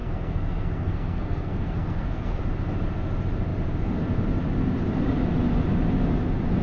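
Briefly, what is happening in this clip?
Cabin sound of a JR Central KiHa 75 diesel railcar running at about 80–90 km/h, heard from a seat directly above its Cummins NTA855-R1 diesel engine. A steady engine drone mixed with wheel and rail noise, with a few knocks from the track.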